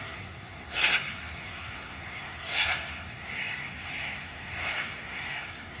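An animal calling outdoors: a short cry that comes again about every two seconds, three times, with softer calling in between.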